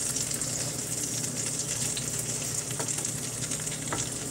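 Crumbled bluegill and crappie fillet meat sizzling steadily in a nonstick skillet while a silicone spatula stirs it, with a few faint scrapes of the spatula against the pan.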